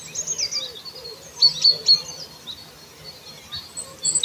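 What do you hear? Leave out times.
Songbirds singing at dusk: scattered chirps and short phrases throughout.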